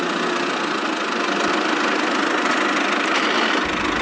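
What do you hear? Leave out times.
A toy tractor's engine being started.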